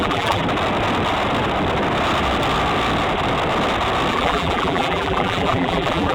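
Yamaha XTZ 750 Super Ténéré's parallel-twin engine running on a rocky dirt track, largely buried under heavy wind noise on the onboard microphone. The recording is loud and steady, with no single event standing out.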